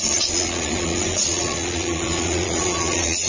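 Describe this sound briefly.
Heavy goods trucks' diesel engines running at low speed as they crawl round a steep hairpin bend: a steady low drone, with a constant high hiss over it.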